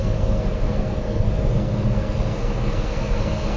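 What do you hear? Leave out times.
Truck engine running steadily as heard from inside the cab on the move.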